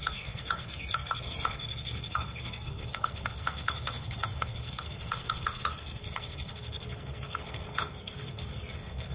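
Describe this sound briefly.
A thin hand tool scraping and clicking against the throttle-body bores of a BMW E92 M3 engine while they are cleaned.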